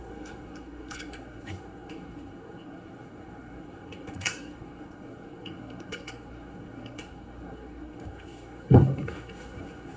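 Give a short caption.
Small metal parts of a model Stirling engine kit clinking and clicking with plastic bags crinkling, in scattered light knocks.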